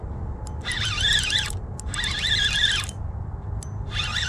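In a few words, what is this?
fishing reel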